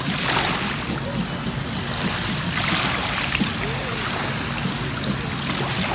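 Steady low engine hum, even throughout, over a faint wash of wind and water noise.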